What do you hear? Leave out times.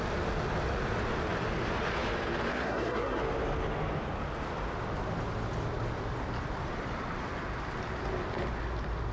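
Busy city road traffic heard from a moving bicycle: motor vehicles running and passing close by over a steady low rumble.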